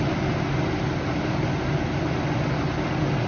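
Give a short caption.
Heavy diesel engine of a Liebherr 974 excavator running steadily under load while loading trucks.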